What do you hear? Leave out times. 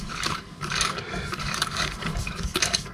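Hands handling the plastic parts of an RC buggy kit: a string of irregular small clicks, taps and rattles with light rustling.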